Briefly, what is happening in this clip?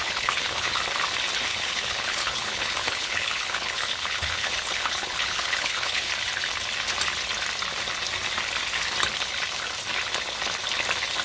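Battered chicken wings deep-frying in hot oil in a pot: a steady sizzle thick with small crackles and pops, with a wire utensil stirring the pieces through the oil.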